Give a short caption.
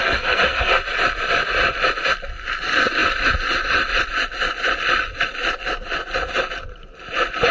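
Shell gravel and sand scraped up and rattled in a sifter in shallow water, with water sloshing.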